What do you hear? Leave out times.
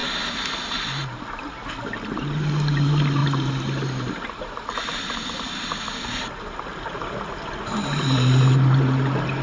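Open-circuit scuba regulator breathing underwater.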